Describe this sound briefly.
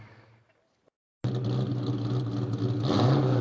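Whipple-supercharged 2003 Mustang Cobra's 4.6 L V8 idling through Borla Stinger exhaust, fading out.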